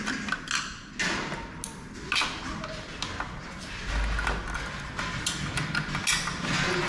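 Scattered light clicks and taps of hand tools and small parts being handled during motorcycle assembly, coming at irregular intervals with a few sharper ones.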